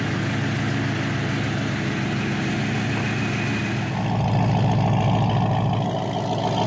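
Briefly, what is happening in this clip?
A 2004 Corvette C5's LS1 V8, fitted with Trick Flow heads, a Comp cam and Kooks headers straight-piped with no mufflers, idling steadily.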